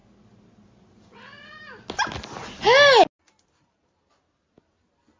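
Domestic cat meowing twice: a quieter call, then a loud one that rises and falls in pitch.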